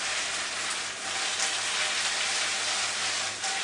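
Food frying in olive oil in a frying pan, a steady sizzle.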